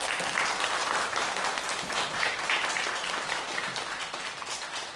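A small audience applauding at the end of a string orchestra performance, dense hand-clapping that slowly fades toward the end.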